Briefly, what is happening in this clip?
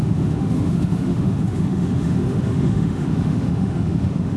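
Steady low rumble of a Boeing 777-200ER's engines and airflow heard inside the passenger cabin during the climb just after takeoff.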